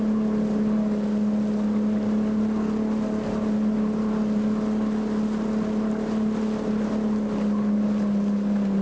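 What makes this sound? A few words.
boat engine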